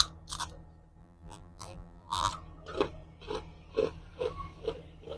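Crispy chicken skin being bitten and chewed close to the microphone: several sharp crunches in the first couple of seconds, then steady chewing about twice a second.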